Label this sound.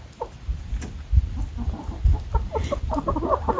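chicken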